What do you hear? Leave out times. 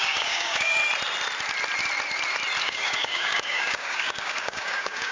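Studio audience applauding and cheering.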